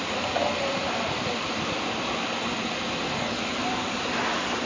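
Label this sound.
hiss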